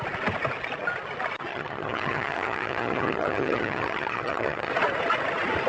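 Steady rushing rumble with scattered low knocks, from a creeping lava flow front as hot blocks of rock break off and tumble down it. It grows louder about one and a half seconds in.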